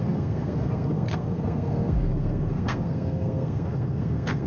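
Steady low wind and road rumble on an electric moped, picked up by a camera riding on it. A sharp tick sounds about every second and a half, three times.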